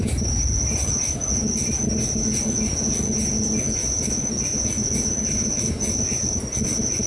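Insect trilling at a high pitch in phrases about a second long separated by brief breaks, faint over quiet forest ambience.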